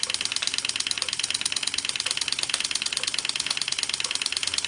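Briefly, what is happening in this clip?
Small model Stirling hot-air engine running at around 1,000 RPM with its new graphite piston: a fast, even mechanical clicking from the piston and linkage.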